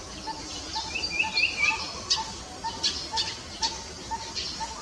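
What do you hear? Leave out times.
Wild birds chirping and calling in forest.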